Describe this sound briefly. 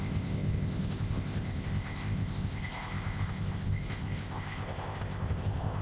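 Boeing 747's four turbofan engines spooling up from idle to takeoff thrust.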